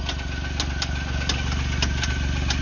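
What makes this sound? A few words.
utility vehicle engine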